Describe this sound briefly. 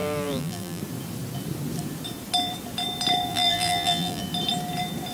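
Bells on a grazing flock of sheep clanking irregularly, in bouts of ringing at the same two pitches.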